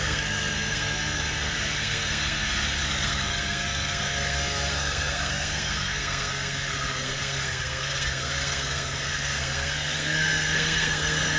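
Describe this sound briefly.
Arctic Cat Bearcat XT 570 two-stroke snowmobile running steadily at trail-riding speed, heard from the sled itself.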